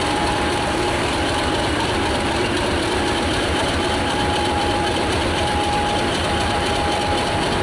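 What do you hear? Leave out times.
British Rail Class 50 diesel locomotive 50049 Defiance running slowly past at close range. Its English Electric 16-cylinder diesel engine gives a loud, steady sound.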